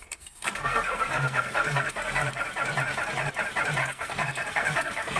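Isuzu 10PE1 V10 diesel engine being started, cutting in about half a second in with a steady beat of about two pulses a second. Air is still being bled from the loosened injector lines, and two cylinders are not yet getting fuel.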